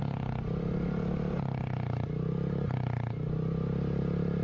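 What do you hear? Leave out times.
Honda Beat scooter's single-cylinder engine running through a cheap WRC 'mber' bucket-style aftermarket muffler: a deep exhaust drone while idling, with the revs rising and falling several times.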